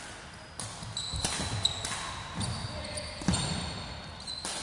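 Badminton play on a wooden sports-hall floor: several sharp racket-on-shuttlecock hits that echo around the hall, with shoe squeaks on the court between them.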